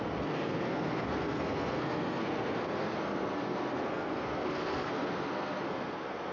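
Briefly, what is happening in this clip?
Ocean surf: waves washing in slow swells.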